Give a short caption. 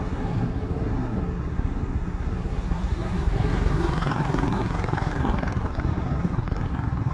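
A motorcycle engine runs at low speed as the bike rolls off the road and slows onto a dirt shoulder, its engine note shifting in pitch, over a steady rush of wind and road noise.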